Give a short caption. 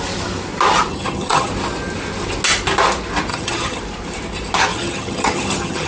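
A spatula knocking and scraping against the side of a metal pot while meat and vegetables are stirred: about a dozen irregular sharp clacks.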